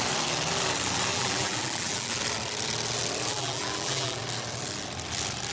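Several demolition derby cars' engines running and revving together, their pitch rising and falling, over a dense, steady noise.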